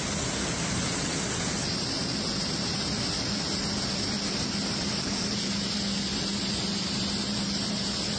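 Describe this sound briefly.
Jute mill machinery running: a loud, steady wash of machine noise from the sliver-processing frames, with a constant low hum underneath.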